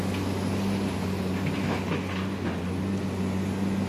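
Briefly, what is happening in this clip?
Hyundai hydraulic excavator's diesel engine running steadily under digging load, with a deep even hum and a few faint knocks.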